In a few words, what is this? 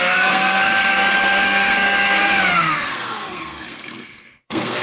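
blender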